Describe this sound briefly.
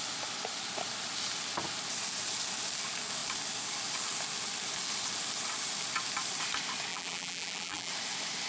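Eel fillets sizzling as they fry on a hot griddle pan, a steady hiss.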